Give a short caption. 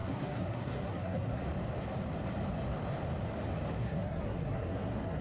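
Canadian Pacific freight train's autorack and double-stack container cars rolling across a steel truss railway bridge: a steady, loud rumble and rattle of the wheels, with scattered sharp high clicks.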